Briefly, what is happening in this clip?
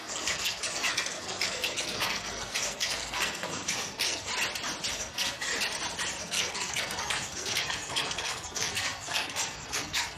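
Jacquard power loom weaving silk brocade, its punched-card design mechanism and shuttle action making a rapid, continuous mechanical clatter.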